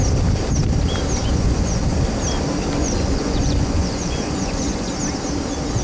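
A bird repeating a short, high chirp about twice a second, over a low rumble of wind on the microphone that is strongest at the very start.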